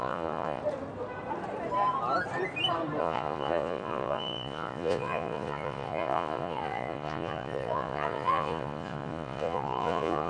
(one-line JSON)
{"title": "Tahrir Square, Al-Qahira, Ägypten - Tahrir Square", "date": "2012-05-08 15:28:00", "description": "The recording was made in the evening hours (about 9.30pm) on april 30th using a Zoom H4N. Passersby, a kid playing on a toy pan flute, an ambulance passing. In opposite is the tent camp of the democracy movement.", "latitude": "30.04", "longitude": "31.24", "altitude": "50", "timezone": "Africa/Cairo"}